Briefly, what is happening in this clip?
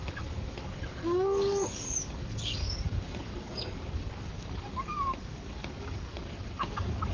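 A few short, high animal squeaks and chirps over a low constant rumble.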